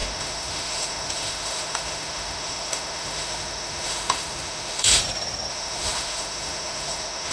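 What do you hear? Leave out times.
Insects trilling in a steady high drone, with scattered sharp strikes of a blade chopping bamboo.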